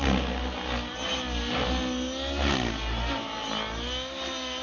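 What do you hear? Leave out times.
The OS 91HZ-R two-stroke nitro engine and Rotortech 700 rotor blades of a SAB Goblin Raw Nitro RC helicopter in aerobatic flight. The engine note wavers up and down continually as the blades' load changes through the manoeuvres.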